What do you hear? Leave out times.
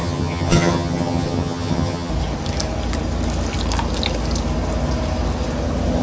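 Pot of chicken cooking in soy sauce on a stove burner, with a steady low rumble and faint liquid sounds.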